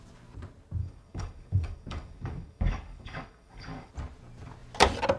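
Footsteps coming down a staircase, an even run of soft thuds at about two or three a second, then a louder, sharper bang about four and a half seconds in.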